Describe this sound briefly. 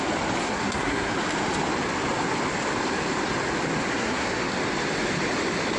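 Shallow, rocky river running in riffles, a steady rushing of water.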